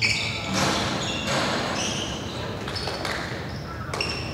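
Basketball being played on a gym court: sneakers squeaking in short high chirps over and over, with a few thuds of the ball bouncing.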